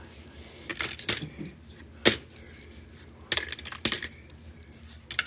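Small polished stones clicking against each other and a plastic tray as they are picked out one at a time and counted into a palm: a dozen or so sharp clicks at irregular intervals, the loudest a little before two and a half seconds in.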